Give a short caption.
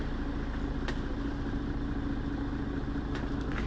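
Mercedes-Benz Citaro Facelift city bus running steadily, a constant engine hum with a steady tone and a couple of light clicks.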